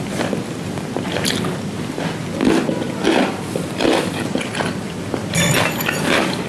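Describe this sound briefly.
Close-miked eating sounds: irregular crisp crunches and chewing.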